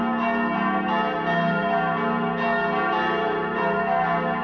Cäcilienkloster, Köln - Sunday morning church bells
Sunday morning church bells at Cäcilienkloster Köln. relative silence after ringing, when the bells fade out slowly.
(Sony PCM D50)
Cologne, Germany, 12 January 2014